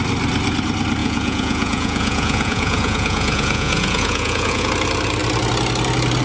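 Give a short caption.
Swamp buggy's engine running loudly as the buggy drives off.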